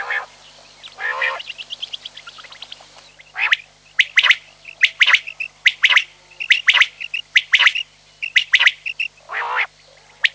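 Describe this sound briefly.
Common quail calling: a long series of short, sharp notes repeated again and again.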